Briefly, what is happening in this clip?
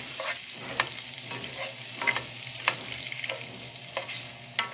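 Food sizzling in hot fat in a frying pan while a plastic spatula stirs and scrapes it.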